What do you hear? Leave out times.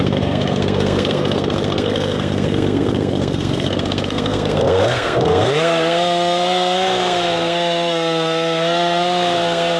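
Two-stroke chainsaw running at full throttle as it cuts through a tree trunk.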